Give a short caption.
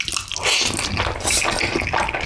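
Close-miked eating sounds: rapid crunching and chewing of sauced fried chicken and black bean sauce noodles.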